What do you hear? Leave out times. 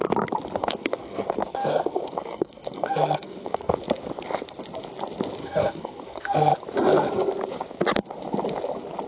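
Water splashing against the camera at the surface.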